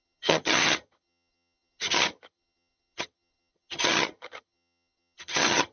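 Parkside Performance PDSSAP 20-Li B3 cordless impact driver running screws into a wooden beam one after another: six short bursts, about every second and a half.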